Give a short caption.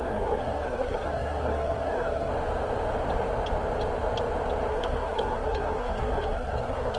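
A car driving, heard inside the cabin as steady road and engine noise.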